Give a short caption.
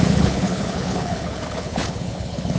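Harley-Davidson touring motorcycle's V-twin engine running steadily at low road speed.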